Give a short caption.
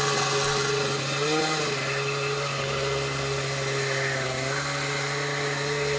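The Dasa 850 two-stroke twin of a stand-up freestyle jet ski runs under way with a steady note and small shifts in pitch, over rushing water.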